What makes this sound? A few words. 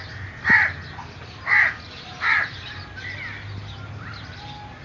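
crow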